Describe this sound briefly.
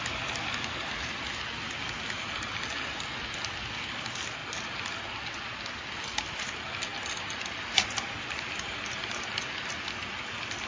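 HO scale model covered hopper cars rolling past on the track.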